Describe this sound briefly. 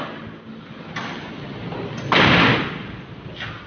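Aluminium sliding door and its frame being worked while a door lock is fitted.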